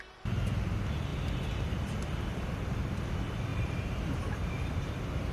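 A held brass bugle note fades out in the first half-second. After a sudden cut, a steady low rumble of wind buffeting the microphone takes over, with faint voices behind it.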